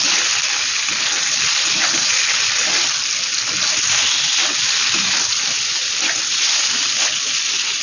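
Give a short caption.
Paneer cubes sizzling as they fry in hot oil in a metal kadai, stirred with a spatula that scrapes and taps the pan.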